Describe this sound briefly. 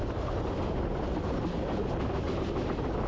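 Freight train cars rolling directly overhead, heard from between the rails: a steady, loud rumble of steel wheels and undercarriage on the track, with scattered clicks of the wheels.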